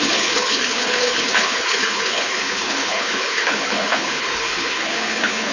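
Chopped onion frying in hot oil with whole spices, a steady sizzle, while a wooden spatula stirs it and knocks against the pot a few times.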